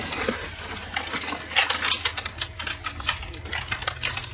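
Rapid, irregular clicking and clattering from an armed crowd's weapons and gear, over a low steady hum.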